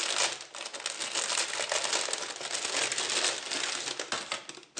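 Clear plastic toy packet crinkling and crackling as it is opened by hand and the toy bow and arrows are pulled out.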